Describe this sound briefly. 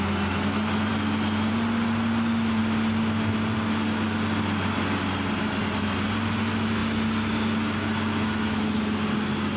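Diesel engine of a wheel loader running.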